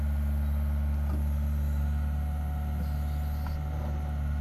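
Doosan DX55 mini excavator's Yanmar 4TNV diesel engine running steadily with a low hum as the machine digs and lifts its bucket, with a faint steady higher tone joining about two seconds in.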